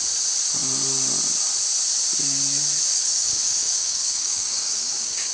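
Steady high-pitched drone of insects in the bush, with two short low hums from a man's voice about a half and two and a half seconds in.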